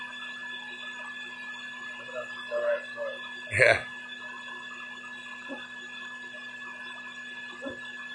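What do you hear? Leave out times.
Live-bee removal vacuum running with a steady hum, its suction turned down low for collecting bees.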